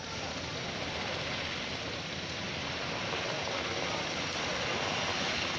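Military helicopter flying low over a landing field where MV-22 Osprey tiltrotors stand with rotors turning: a steady, loud drone of rotors and turbine engines.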